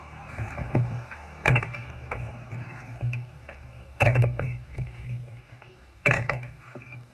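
Fired red clay bricks clinking and clacking against each other as they are lifted off a stack and put down. Four loud knocks about two seconds apart, with lighter clinks between.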